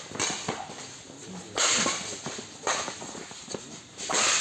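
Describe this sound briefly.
Badminton rackets hitting a shuttlecock in a doubles rally: a series of sharp cracks.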